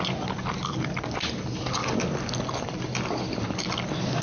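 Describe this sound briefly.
People chewing mouthfuls of momo burger, a soft bun with momos inside: faint wet mouth clicks and smacks.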